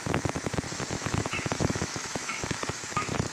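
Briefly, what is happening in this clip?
Bok choy stir-frying in a wok over high heat.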